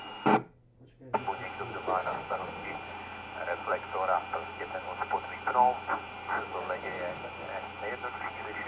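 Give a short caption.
Voices of CB operators coming over the speaker of a K-PO DX 5000 CB radio on FM.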